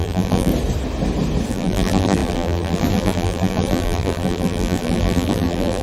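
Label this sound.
model train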